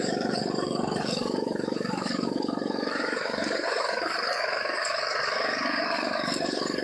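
Tractor-powered chaff cutter running under load as dry straw is fed in: the tractor engine runs steadily while the cutter's spinning blades chop the stalks and blow the chaff out, a dense, even clatter.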